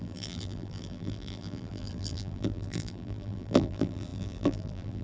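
Copper pennies clinking as they are picked out of a ceramic bowl by hand: a scatter of small metallic clinks, the loudest a bit past three and a half seconds in.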